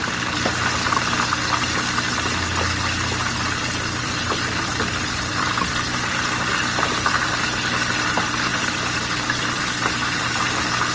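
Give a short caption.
Pork belly deep-frying in hot oil in a lidded pan: steady sizzling and bubbling with a constant crackle of small spattering pops.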